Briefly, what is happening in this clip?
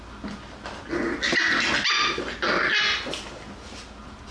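Jackabee (beagle–Jack Russell cross) puppies barking while they wrestle. There are a few small yips and scuffles.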